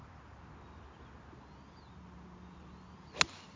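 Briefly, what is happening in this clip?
A golf club striking the ball on a full swing.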